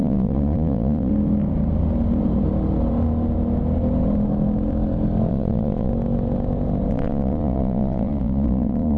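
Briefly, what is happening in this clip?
Motorcycle engine running under steady throttle while riding.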